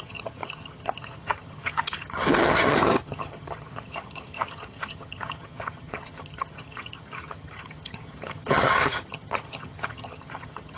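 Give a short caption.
A person eating saucy spicy ramen noodles up close.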